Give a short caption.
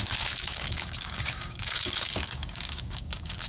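Foil wrapper of a Magic: The Gathering booster pack being torn open and crinkled by hand, in several separate bursts of crinkling and tearing.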